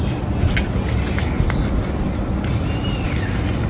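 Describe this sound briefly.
A sheet of paper being folded and creased by hand: irregular rustles and crisp crackles as the folds are pressed down.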